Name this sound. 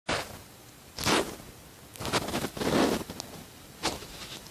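handling noise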